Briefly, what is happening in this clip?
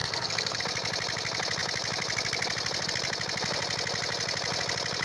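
F170 4 hp single-cylinder diesel engine running with a rapid knocking beat.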